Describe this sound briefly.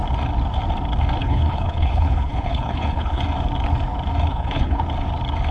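Citroën Space Scooter rolling along a road: a steady rumble and hiss of wheels and wind on a handlebar-mounted camera.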